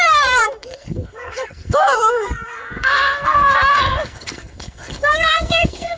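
Children's voices crying out without clear words: a falling wail at the start, a short shout about two seconds in, a held cry about three seconds in, and another short cry near the end.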